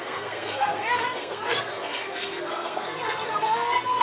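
Busy chatter of several voices talking over one another, children's high voices among them.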